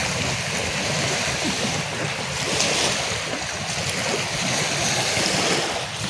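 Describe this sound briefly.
Wind blowing across a phone's microphone outdoors: a steady rushing noise with a low rumble underneath.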